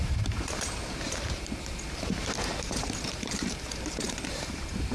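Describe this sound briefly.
Footsteps scrambling over loose rock boulders: irregular clicks, knocks and scrapes of shoes and stones on rock, some sharper and louder than others, with handling bumps from the handheld camcorder.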